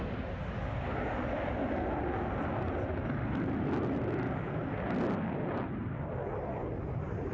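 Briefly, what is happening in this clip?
F-16 fighter jet's single turbofan engine making a pass.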